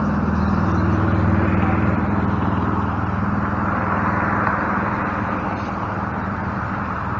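A motor vehicle's engine running with a low steady hum, loudest about a second in and then slowly fading.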